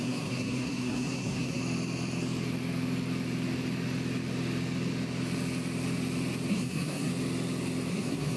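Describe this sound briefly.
1958 Cessna 172's Continental O-300 six-cylinder engine and propeller droning steadily in flight, heard from inside the cabin.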